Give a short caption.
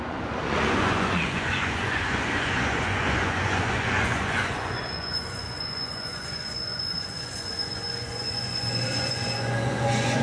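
NJ Transit train of Comet coaches rolling past the platform and picking up speed.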